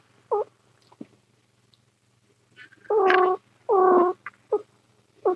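A cat meowing: a meow at the start and a short chirp just after, then two drawn-out meows about two and a half and three and a half seconds in, followed by a few brief chirps.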